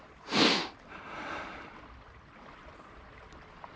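A single short, sharp sniff through the nose about half a second in, followed by only faint outdoor background.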